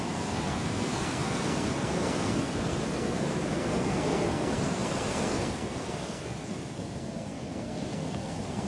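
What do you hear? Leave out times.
Ocean surf breaking and washing up a sandy beach.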